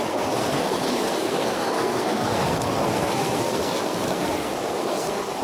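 Sea waves washing against the rocks below, with wind on the microphone. The surge swells a little around the middle.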